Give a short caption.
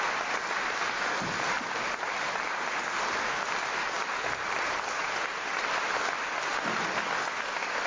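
Audience applauding.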